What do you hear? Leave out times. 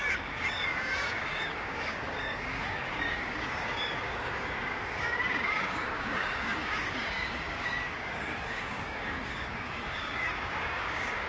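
Seabird colony on sea cliffs: a dense, unbroken chorus of many birds calling at once, short honking, rising and falling calls overlapping over a low steady background.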